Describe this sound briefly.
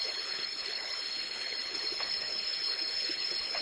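Steady tropical forest ambience: a constant high-pitched insect drone over an even rushing hiss like running water, unchanging throughout.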